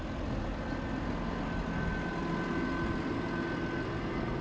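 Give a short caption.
A tractor's diesel engine running steadily, with a steady high whine above the rumble.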